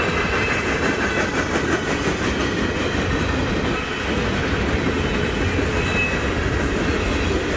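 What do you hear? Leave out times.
Freight cars of a CSX mixed freight train rolling steadily past, a continuous rumble with the rapid clickety-clack of steel wheels over rail joints.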